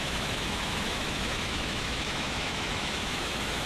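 A steady, even hiss of outdoor background noise, with no distinct events.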